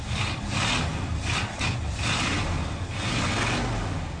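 Ford wrecker truck's V8 engine running just after starting, with a steady low rumble. It runs on a newly fitted GM HEI distributor whose ignition timing is only roughly set, a little low.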